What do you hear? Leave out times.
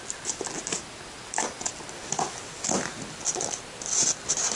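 Cardboard jigsaw puzzle pieces handled by a toddler's small hands, sliding and tapping on a foam play mat: scattered soft rustles, scrapes and light taps.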